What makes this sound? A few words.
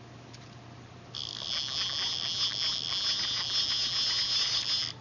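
fishing reel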